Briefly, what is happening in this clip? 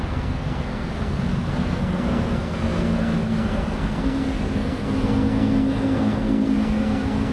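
Street traffic: motor vehicle engines running close by, with a steady low engine drone over road noise.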